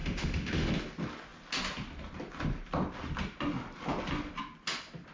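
Flexible duct hose and wiring being pushed up into a metal ceiling exhaust-fan housing by hand: irregular rustles, scrapes and knocks against the metal, several times.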